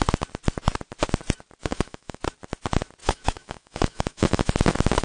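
Irregular crackling clicks, many a second, with no speech over them.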